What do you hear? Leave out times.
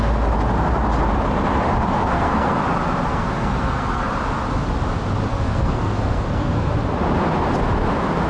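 Road traffic.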